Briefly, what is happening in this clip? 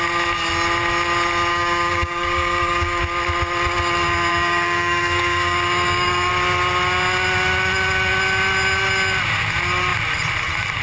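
Youth 90 cc ATV engine heard from the rider's helmet.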